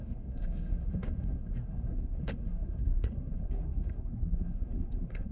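Low, steady rumble of a vehicle driving slowly, heard from inside the cabin, with sharp clicks and rattles at irregular moments as it goes over rough ground.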